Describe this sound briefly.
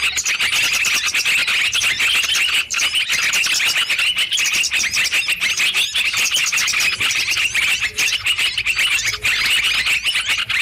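A flock of yellow-vented bulbuls (trucukan) chattering without pause, many calls overlapping. It is a bird-lure recording (suara pikat), played loud to draw in more bulbuls.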